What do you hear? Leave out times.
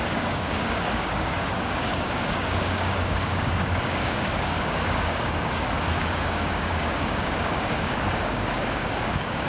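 Rows of vertical fountain jets spraying up and splashing back into their basin: a steady, loud rush of falling water.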